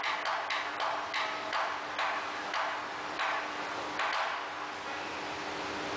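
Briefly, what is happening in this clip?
Shamisen struck with its plectrum in a run of sharp, ringing strokes that slow down gradually, its notes sustaining beneath.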